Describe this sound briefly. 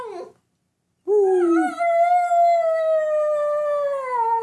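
A pet dog howling with its head thrown back: two long howls that slide down in pitch.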